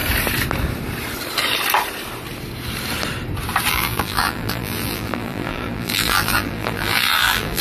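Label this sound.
concrete trowel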